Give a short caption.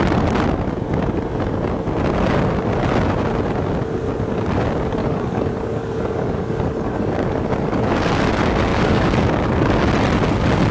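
Motorboat running at speed, with wind buffeting the microphone and water rushing past the hull.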